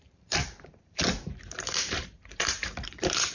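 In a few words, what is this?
slime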